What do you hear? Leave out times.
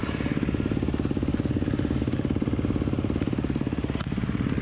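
Motocross bike's single-cylinder engine idling steadily, close by.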